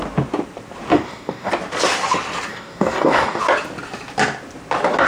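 Hands handling a cardboard packaging tray and the accessories inside it: scattered light knocks and clicks with a brief rustle about one and a half seconds in, as cables and items are lifted out.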